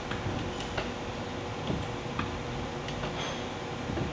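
Torque wrench ratchet with a 17 mm socket clicking in short, uneven strokes as bolts on an engine's motor plate are tightened to torque.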